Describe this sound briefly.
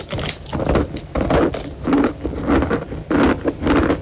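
Close-miked chewing of a large bar of chalk.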